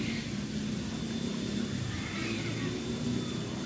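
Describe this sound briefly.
Steady low rumble of distant road traffic.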